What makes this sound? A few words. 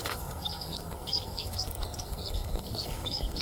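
birds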